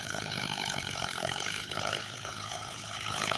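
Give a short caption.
Mahindra Arjun 555 tractor's diesel engine running steadily under load while its rear rotary tiller churns through flooded paddy mud.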